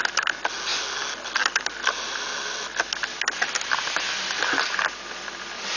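Scattered light clicks and taps at irregular intervals, with faint hiss between them.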